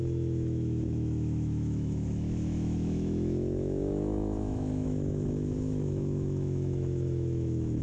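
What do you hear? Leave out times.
KTM 1290 Super Adventure R's V-twin engine and exhaust heard from on the moving bike, the engine note rising under acceleration and falling off again several times over.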